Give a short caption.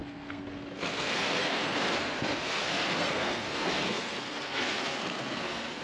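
Wind noise on the microphone.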